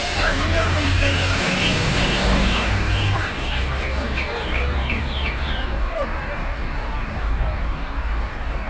South Xizang Road, Shanghai - Bird and flower market
walk in the Bird and flower market, Binaural recording, Zoom H6+ Soundman OKM II
Huangpu, Shanghai, China, 3 December 2013, 13:33